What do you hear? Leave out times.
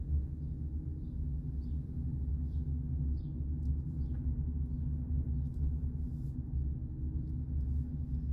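Car noise heard from inside the cabin.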